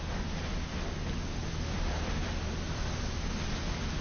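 A cloth being pressed, twisted and rubbed on a carpet sample to blot a red wine stain, heard as a steady, soft scrubbing hiss over a low hum.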